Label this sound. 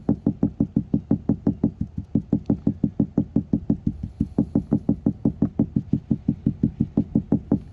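knocking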